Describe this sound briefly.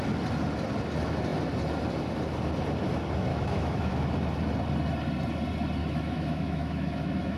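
LDH1250 diesel-hydraulic shunting locomotive passing close by.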